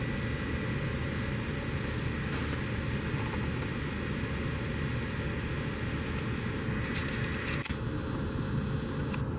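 Steady mechanical running noise with a few light clicks as the rebuilt roller wiper basket spins on its drive.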